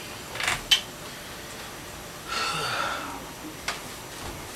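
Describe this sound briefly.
Scattered knocks and clicks of small objects being handled and set down in a small room.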